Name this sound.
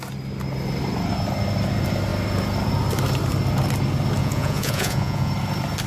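hum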